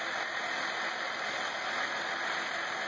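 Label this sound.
truck engine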